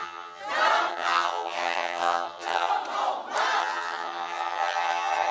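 A large crowd shouting and cheering together. A short shout comes at the start, a dense burst of many voices follows, and near the end comes a long, drawn-out cheer that slowly falls in pitch.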